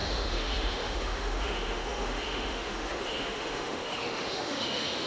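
Steady rush of running water, with birds chirping high over it, the chirps coming more often near the end.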